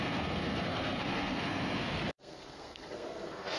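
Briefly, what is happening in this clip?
Steady rush of breaking surf and wind on the microphone, broken by two brief dips.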